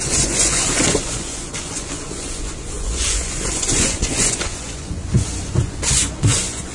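Cloth rustling and swishing as lengths of pant fabric are handled, folded and spread on a cutting table, with a few soft knocks of hands on the table.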